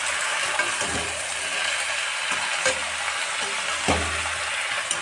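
Chopped sponge gourd, its flowers and leafy greens sizzling in hot mustard oil in a kadhai as they are stirred, with a couple of knocks of the spatula against the pan.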